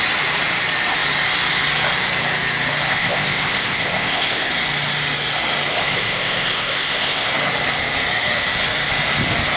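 Homemade spin screed running: an electric drill drives a 7-inch angle grinder's gear head that spins a stainless steel tube over wet concrete, giving a steady motor whine with a low hum underneath.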